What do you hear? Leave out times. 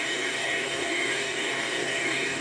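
Parkside Performance 40V cordless chainsaw's brushless motor running steadily with no load on speed setting 1, its bare drive sprocket spinning with the bar and chain off. The motor gives an even, high whine.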